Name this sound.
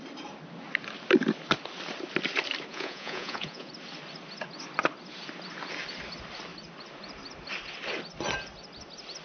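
pouring water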